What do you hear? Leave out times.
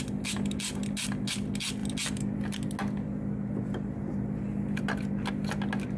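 3/8-inch hand ratchet clicking in quick, irregular runs of ticks, its pawl ratcheting on the back-swings as a spark plug is loosened by hand from the engine's aluminium cylinder head.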